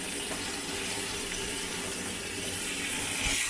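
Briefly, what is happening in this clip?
Tap water running steadily into a plastic bucket of red amaranth leaves being washed.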